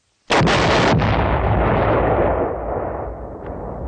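Several buried demolition charges go off in a tunnel in quick succession: three sharp blasts within about the first second, then a long, deep rumble of the explosion that slowly dies away.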